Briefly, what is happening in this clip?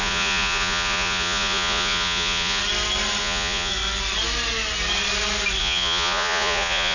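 Micro quadcopter (RC Logger Eye One Xtreme on a carbon fiber frame, with RC Tiger brushless motors and carbon fiber props) buzzing in flight.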